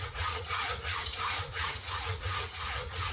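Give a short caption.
Hand hacksaw cutting a brass strip clamped in a bench vise, with steady rhythmic rasping back-and-forth strokes.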